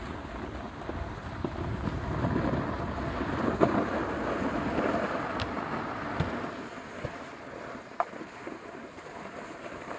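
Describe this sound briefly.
Rushing wind on the microphone and the scraping hiss of a snowboard edge sliding over packed snow.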